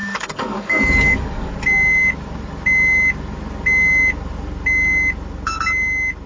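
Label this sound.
car engine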